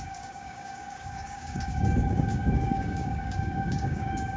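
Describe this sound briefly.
Outdoor tornado warning siren sounding, holding one steady pitch throughout.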